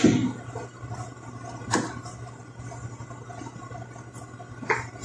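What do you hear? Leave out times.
Bottles and small altar items being handled and set down on a cloth-covered table: a few separate knocks and clinks.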